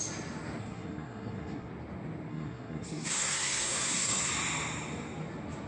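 Montreal Metro Azur train, rubber-tyred, rolling slowly along the platform and coming to a stop, with a steady low rumble. About three seconds in, a loud hiss of air starts and fades away over about two seconds.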